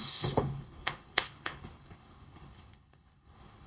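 A sanding stick rubbing on a small balsa-wood nose block: a short scratchy sanding stroke at the very start that quickly dies away. Three light clicks follow about a second in, then quiet.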